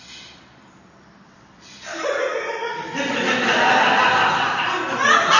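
A group of people laughing together in a laughter-yoga exercise. The laughter starts about two seconds in and builds into loud, continuous laughter from many voices.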